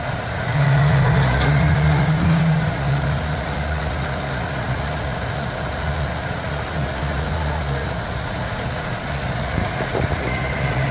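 Truck-mounted crane's diesel engine running steadily, growing louder and a little higher in pitch for a couple of seconds about half a second in.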